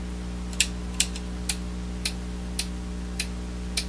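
Sharp single clicks from computer input while an on-screen list is scrolled, about two a second at uneven spacing, over a steady low electrical hum.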